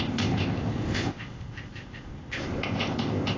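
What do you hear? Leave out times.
Chalk tapping and clicking against a blackboard while writing: a run of irregular sharp ticks over a steady low room hum.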